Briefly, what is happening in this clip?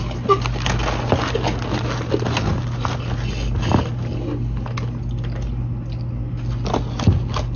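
Close-miked mouth sounds of eating crunchy fried food: irregular crunching, chewing and crinkling clicks over a steady low hum.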